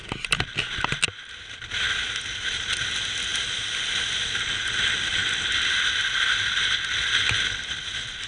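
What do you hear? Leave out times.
Strong wind buffeting the camera microphone.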